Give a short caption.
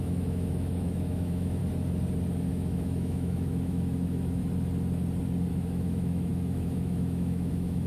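Sonex light aircraft's engine and propeller droning steadily in flight, heard from the cockpit, with the same low pitch and loudness throughout: the engine is holding constant power.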